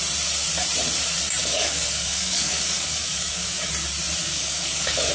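Metal spatula stirring chopped green sorrel leaves and soaked chana dal in a metal pot, over a steady sizzle of frying in oil. One sharp knock of the spatula on the pot comes about a second in.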